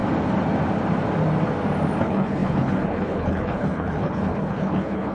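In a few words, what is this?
bus engine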